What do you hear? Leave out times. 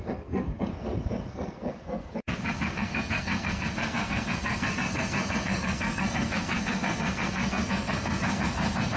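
Steam locomotive 75014, a two-cylinder BR Standard Class 4 4-6-0, exhausting in a steady, even run of chuffs as it pulls away.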